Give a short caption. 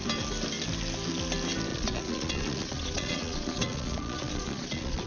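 Paprika-dusted chicken pieces sizzling steadily as they fry in oil in a cast-iron pot, with short clicks of metal tongs turning them against the pot.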